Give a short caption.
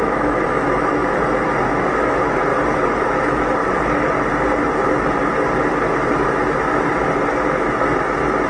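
Gas burner fed from a small gas cylinder.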